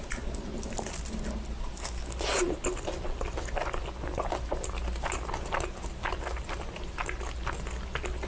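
Close-miked chewing of a mouthful of cheese and steak pizza: many small, irregular wet clicks and smacks of the mouth, with a faint steady low hum under them.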